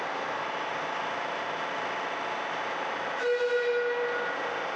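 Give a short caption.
Madrid Metro Serie 5000 electric train in an underground station, with a loud steady running noise.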